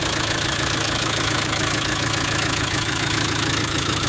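Land Rover 300Tdi 2.5-litre four-cylinder turbodiesel engine idling steadily, warm, and running as it should.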